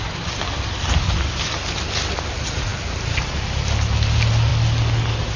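Low, steady rumble of wind on the phone's microphone, growing a little stronger about three and a half seconds in.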